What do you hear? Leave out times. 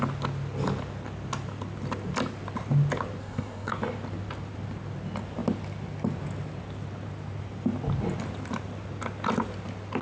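Jiggly jelly slime being squeezed and poked by fingers: faint, scattered sticky clicks and squelches, over a faint steady low hum.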